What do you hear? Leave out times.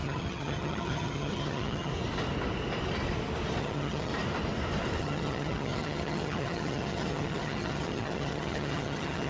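An R42 New York City subway train running on elevated track beside the platform.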